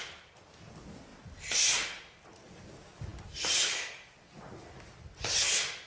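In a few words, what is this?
breathing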